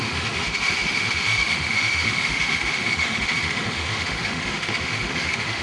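Industrial centrifugal fan running on a fully ducted test rig while the conical flow regulator at the duct outlet is wound open: a loud, steady rush of air with a high, steady whine. The whine grows stronger near the end.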